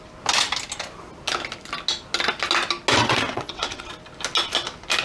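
Metal scrap parts clinking and knocking together as a salvaged rear-projection TV part and its loose bolts are handled over a scrap barrel, about a dozen irregular sharp clinks.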